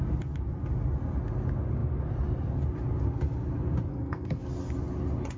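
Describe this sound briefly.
Steady low rumble and hum inside a stationary railway sleeping car, with a few sharp clicks and knocks.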